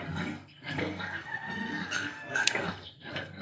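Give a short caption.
Newborn piglet squealing over and over as its needle teeth are clipped with nippers.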